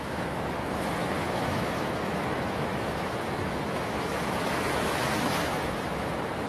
Bajia, Shimen Dist., New Taipei City - at the seaside
at the seaside, Sound of the waves
Zoom H2n MS+XY